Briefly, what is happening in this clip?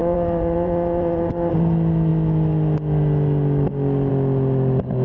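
Yamaha MT-09's three-cylinder engine through a Yoshimura R55 slip-on exhaust, running at highway speed. Its pitch steps and eases lower as the bike slows.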